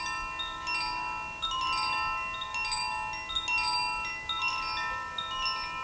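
Koshi wind chime, a bamboo tube with tuned metal rods inside, swung gently by hand: soft, irregular strikes of several clear high tones that ring on and overlap.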